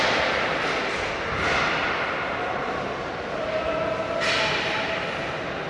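Sharp smacks from basketball play in a gymnasium, echoing in the hall: a loud crack right at the start that dies away over about a second, and another about four seconds in.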